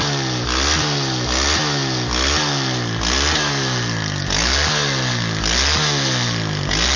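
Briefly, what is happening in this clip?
Honda MSX 125 Grom's single-cylinder four-stroke engine breathing through a GPR full-line reverse under-engine exhaust.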